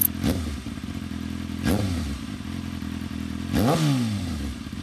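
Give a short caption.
Motorcycle engine idling with five quick throttle blips, each a short rise and fall in pitch; the last two are longer and louder.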